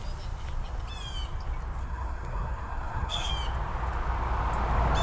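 A bird calling three times, a short call about every two seconds, over a steady low rumble of wind on the microphone.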